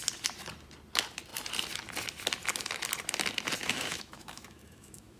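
Translucent plastic pouch crinkling as it is handled, opened and the earphone cable pulled out of it, a dense run of crackles that stops a little under four and a half seconds in.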